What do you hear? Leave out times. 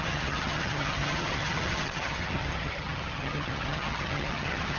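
Garden fountain spouts pouring thin streams of water into a pond, making a steady splashing patter.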